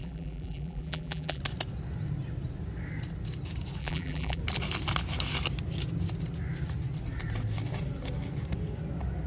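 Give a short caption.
Lollipop wrapper of printed film and clear plastic crinkling as it is peeled off by hand: scattered crackles.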